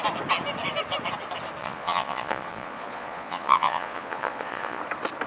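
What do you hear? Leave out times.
A flock of waterfowl calling: several short, nasal calls come at irregular intervals over a steady background of flock noise.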